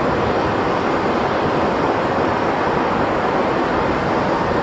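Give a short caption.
Steady, even rushing roar of a Saab 340 turboprop airliner on its landing roll, heard from a distance and mixed with wind buffeting the microphone.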